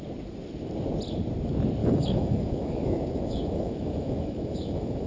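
Wind rumbling on the microphone of a camera moving along a street, swelling louder about a second in. Short high chirps repeat about once a second over the rumble.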